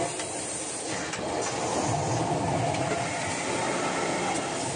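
Automatic kitchen towel roll packing machinery running on a production line: a loud, steady mechanical din with no clear pauses.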